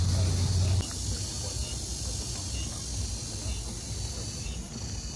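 Steady high-pitched insect chorus outdoors. A loud low rumble under it cuts off suddenly about a second in.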